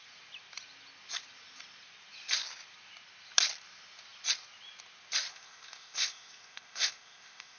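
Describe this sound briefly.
A ferrocerium flint rod is pulled hard along the back edge of a steel knife blade braced in the tinder.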